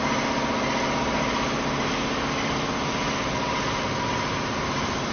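Yamaha Sniper 150 motorcycle engine running steadily under a broad rush of road and wind noise. It cuts off suddenly near the end.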